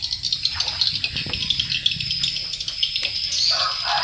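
Steady, high-pitched chirping and trilling from wildlife, made of rapid pulses.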